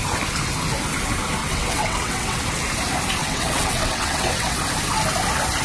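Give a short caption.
Steady running water of a fish pond, with a few faint splashes.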